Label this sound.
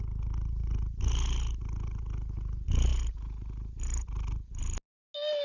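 cat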